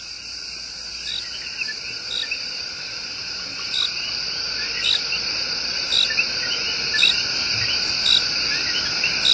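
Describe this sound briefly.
Dense chorus of Puerto Rican coqui frogs and insects.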